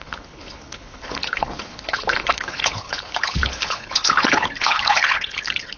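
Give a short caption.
Water pouring into a stainless steel bowl and sloshing as pieces of fish are rinsed and rubbed clean by hand, with splashes, drips and light knocks against the metal.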